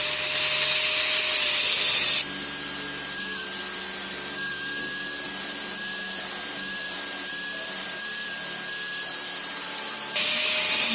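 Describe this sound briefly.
Angle grinder working steel saw blade.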